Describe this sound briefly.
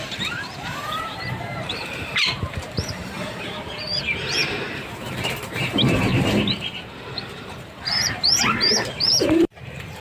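Pigeon squabs peeping.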